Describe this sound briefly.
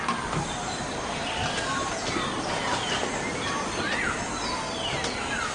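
Several birds calling with many short chirps and quick gliding whistles over steady background noise.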